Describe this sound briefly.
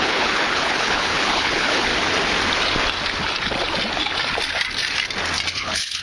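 Shallow bay water sloshing and rushing as a long-handled perforated sand scoop digs into the bottom and is lifted out.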